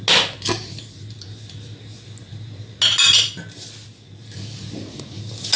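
Hands rubbing flour and oil together in a stainless steel bowl, with three sharp metallic clinks against the bowl: one near the start, one about three seconds in and one near the end.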